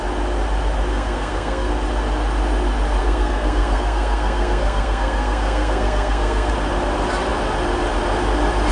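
TransPennine Express Class 185 diesel multiple unit rolling slowly past along the platform, its underfloor diesel engines running with a steady low drone and rumble. There are a couple of faint clicks near the end.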